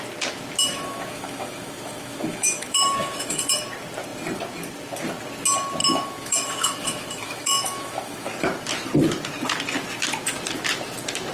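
Saint Bernard eating from a metal dog bowl: the bowl clinks and rings in short clusters of bright, same-pitched clinks, with soft clicks of eating in between and a duller knock about nine seconds in.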